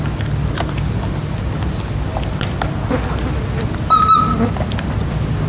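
Baby macaque giving one short, high-pitched squeal about two-thirds of the way in, with a sharp click just before the middle and a few fainter clicks, over a low steady hum.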